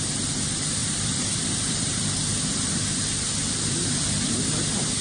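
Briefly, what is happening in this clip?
Steady hiss with a low hum beneath it: the background noise of the recorded audio track during a pause with no speech.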